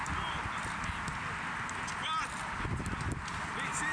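Football training on a grass pitch: irregular thuds of footballs being kicked and players' footfalls, with distant shouting voices.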